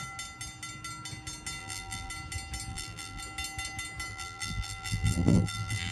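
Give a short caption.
Electric trolley car approaching on rails.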